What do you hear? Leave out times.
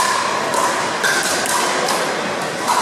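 Pickleball paddles striking a hard plastic pickleball, and the ball bouncing on the gym floor: repeated sharp pops and taps throughout, echoing in a large hall.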